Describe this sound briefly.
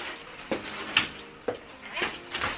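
Flexible corrugated plastic electrical conduit being handled and pulled through: irregular rustling scrapes with a few sharp clicks.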